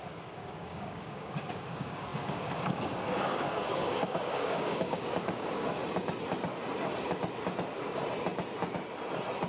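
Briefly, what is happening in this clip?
Limited express Fujisan, an Odakyu 60000-series electric train, passing over the level crossing with wheels clattering over the rail joints.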